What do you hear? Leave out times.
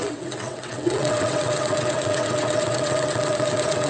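Electric sewing machine stitching a seam at a steady speed.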